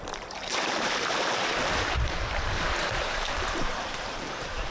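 A rush of water pouring out of an inflatable paddling pool as it is emptied, starting suddenly a little under a second in and running on as a loud, steady gush, with a few low thumps about two seconds in.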